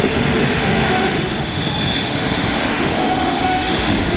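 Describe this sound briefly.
Boeing 737-800's two CFM56-7B turbofans at takeoff thrust during the takeoff roll: a steady, loud jet noise with a high whine that slowly falls in pitch as the aircraft accelerates away and lifts off.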